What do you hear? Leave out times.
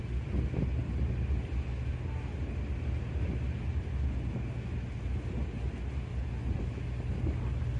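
The Garinko-go III icebreaker's engine and drive droning in a steady low rumble as the boat pushes slowly through drift ice.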